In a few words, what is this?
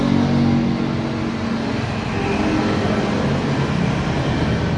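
engine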